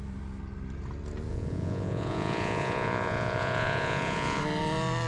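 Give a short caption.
Dodge Charger Scat Pack's 392 HEMI V8 heard from inside the cabin, running low and steady.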